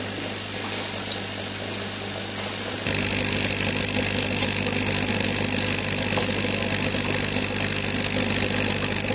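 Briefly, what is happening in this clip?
Aquarium filter pump humming steadily with a low buzz.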